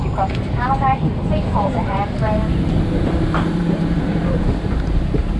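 Low steady rumble inside an airliner cabin, with other passengers' voices in the background during the first half. A steady low hum joins in for about two seconds midway.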